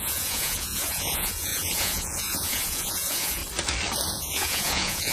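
Road bike drivetrain running as the crank is spun by hand: the chain runs over the chainrings and rear sprockets with a steady grinding noise from the crank area. The owner takes it to be caused, probably, by a stretched chain.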